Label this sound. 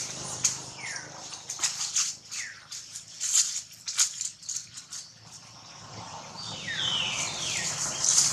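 animal call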